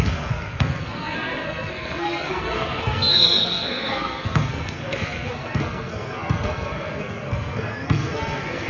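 A basketball bouncing on a gym's hardwood floor, irregular low thumps that echo in the large hall, over indistinct voices of players and spectators. A short high tone sounds about three and a half seconds in.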